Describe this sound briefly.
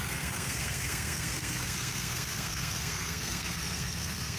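A small rock waterfall spilling into a backyard koi pond, a steady trickling splash, with a low rumble underneath.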